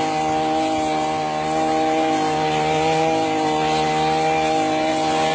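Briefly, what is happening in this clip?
Brush cutter engine running steadily at high speed, driving a weeding attachment through the soil.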